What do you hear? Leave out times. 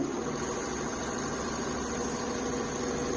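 Two-head CNC leather sewing machine stitching at speed.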